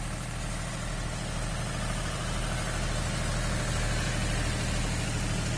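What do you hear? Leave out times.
John Deere 5105 tractor's three-cylinder diesel engine running steadily under load, driving a multicrop thresher whose drum and blower run with a steady rushing noise.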